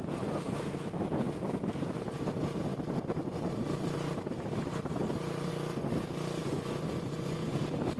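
Heavy truck engine running as the truck drives along the road, with a steady hum that settles to a more even pitch from about five and a half seconds in, over continuous road noise.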